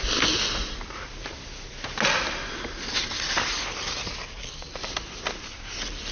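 Rustling and soft handling noises close to the microphone, as a person settles in front of it, with one sharp click about two seconds in and a few fainter ticks after.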